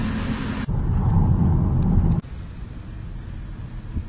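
Road and engine noise of a car driving, heard from inside the cabin. It changes suddenly twice: a steady hiss for about the first second, then a louder low rumble, then a quieter low rumble from about two and a half seconds in.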